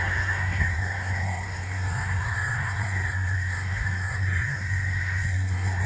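Steady machine hum: a low drone with a higher whine over it that swells and fades slowly.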